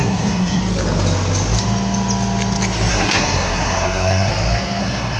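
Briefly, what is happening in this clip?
Hitachi EX90 wheel excavator's diesel engine running as the machine is worked.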